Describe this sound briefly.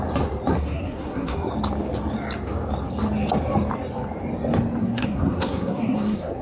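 Close-miked chewing and mouth sounds of a person eating rice and curried mutton by hand, with scattered small wet clicks and smacks.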